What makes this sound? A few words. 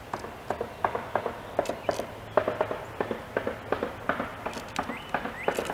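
woodpecker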